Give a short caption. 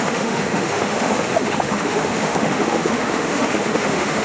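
Shallow rocky stream running over stones and small cascades: a steady rush of water with constant splashing and gurgling.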